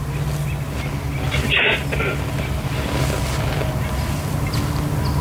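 Ghost-box speaker (a modified spirit-box 'portal') putting out a steady low hum, with one short burst of sound about one and a half seconds in.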